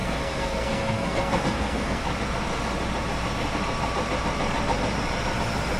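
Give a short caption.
JR West 221 series electric train running: a steady rumble of wheels on rail, with a few sharp clicks.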